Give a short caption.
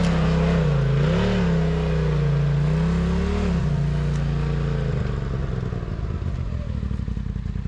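Polaris Pro XP side-by-side's engine running low and steady.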